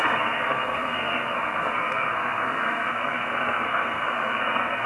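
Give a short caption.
Steady hiss of shortwave band noise from a transceiver's speaker on the 15-metre band in upper sideband, cut off above the voice range by the receiver's filter, with no readable signal: the frequency is quiet between transmissions.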